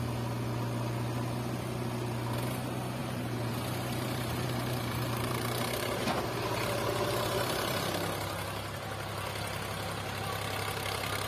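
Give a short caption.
Diesel engines of a backhoe loader and a Sonalika DI 745 RX tractor running steadily.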